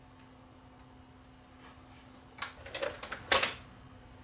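A quick run of plastic-and-metal clicks and knocks from handling the CD recorder's chassis as its bottom cover goes back on, starting about two and a half seconds in with the loudest knock near the end of the run. Before it, only a faint steady hum and one small click.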